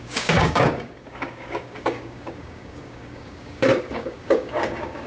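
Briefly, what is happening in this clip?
Kitchen clatter: bursts of short knocks and rattles as kitchen items are handled, coming in about six separate bouts over a low steady hum.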